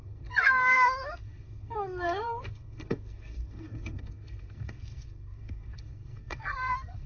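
A cat meowing three times, a long call about half a second in, a second a second later and a short falling one near the end, over a steady low rumble and a few light clicks.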